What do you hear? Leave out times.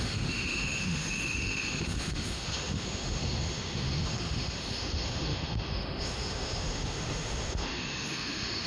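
Night insects and crickets calling steadily, with a higher chirping trill that comes and goes.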